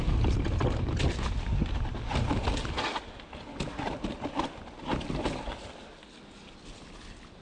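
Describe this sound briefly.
Santa Cruz mountain bike descending a dirt singletrack.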